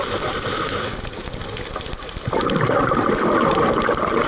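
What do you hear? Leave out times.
Scuba diver's regulator breathing underwater: a short high hiss on each inhale.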